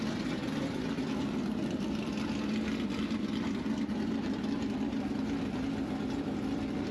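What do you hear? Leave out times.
An engine running loud and steady, its pitch shifting up and down a little now and then without any sharp revs.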